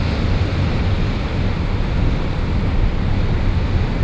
Hualien City, Taiwan - Sound of the waves
Sound of the waves, Binaural recordings, Sony PCM D50+ Soundman OKM II
Hualien County, Taiwan